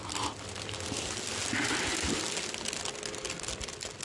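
Large plastic garbage bag worn as a rain poncho crinkling and rustling with movement, a dense run of small crackles, over the hiss of falling rain.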